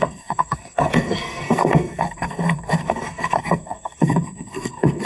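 Hard plastic holster parts clicking and knocking as they are handled and the push-in mounting hub is worked loose, with a sharper click near the end.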